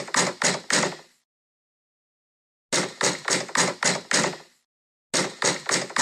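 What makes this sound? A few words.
door knock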